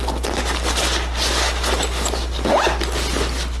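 Zipper on an oversized fanny pack being worked by hand, a series of short rasping pulls.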